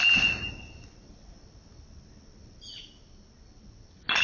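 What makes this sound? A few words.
baseball bat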